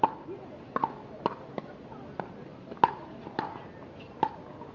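Pickleball rally: paddles striking the hollow plastic ball, a sharp pop roughly every half second, about ten in all, the loudest about three seconds in.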